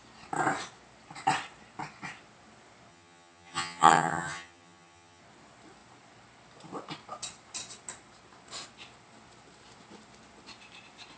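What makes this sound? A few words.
dog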